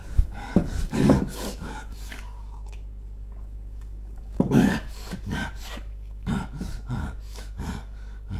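Water poured from a glass jug into a drinking glass, then a man breathing hard and gulping the water down, in short irregular bursts of sound.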